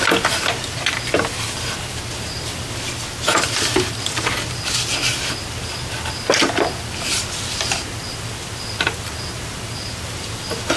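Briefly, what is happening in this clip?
Scattered light metallic clicks and knocks as the oil cooler assembly's metal hose and bracket are handled and pushed into position against the engine block.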